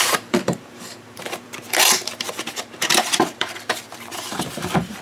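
Cardboard box being opened by hand: the lid sliding and rubbing against the box, heard as several short scrapes and rustles of card, the loudest at the start and about one and a half seconds in.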